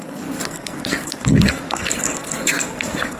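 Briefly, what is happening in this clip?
Dry fallen leaves and grit crunching and crackling underfoot in short, irregular clicks.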